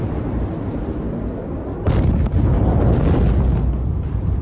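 Blast wave of a huge ammonium nitrate explosion reaching the phone. A low rumble gives way about two seconds in to a sudden very loud boom that buffets the microphone, easing off over the last second.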